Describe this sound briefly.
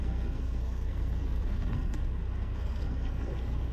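Strong wind buffeting the microphone as a steady low rumble over the rush of rough surf breaking on a rock jetty.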